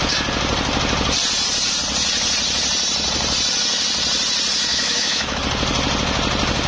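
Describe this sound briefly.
Belt-driven table circular saw powered by a stationary engine, ripping a sengon log into boards.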